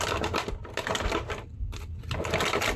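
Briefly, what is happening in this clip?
Clear plastic packaging crinkling and crackling as hands handle and unwrap bagged toy action figures, in two long spells with a short pause between.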